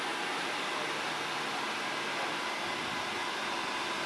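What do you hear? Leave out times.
CWD Biowarmer woodchip stoker boiler's blower fan and feed-auger gear motors running: a steady whir with a faint hum.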